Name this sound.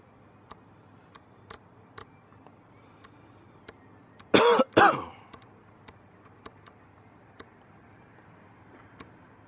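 cough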